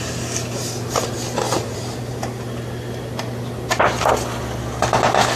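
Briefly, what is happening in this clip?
Sheets of paper being handled.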